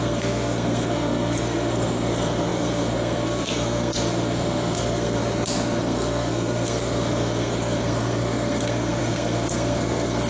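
Small wet clicks and squishes of eating, as French fries are dipped in cheese sauce and chewed, coming every second or so and loudest around three to five seconds in. They sit over the steady hum of a noisy air conditioner.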